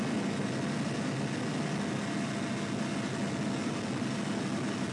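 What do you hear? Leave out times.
Mi-8 helicopter's twin turboshaft engines and main rotor heard from inside the cabin during takeoff and climb.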